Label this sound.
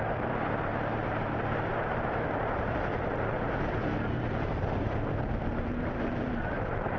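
motorboat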